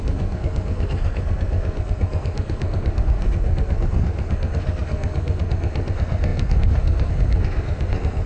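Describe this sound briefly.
Small fishing boat's inboard engine running steadily at low speed, heard across the water as a low, even drone.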